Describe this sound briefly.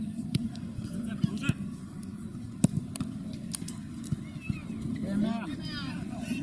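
Outdoor mini-football being played: distant shouts and calls from the players, and scattered sharp knocks of the ball being kicked, over a steady low rumble.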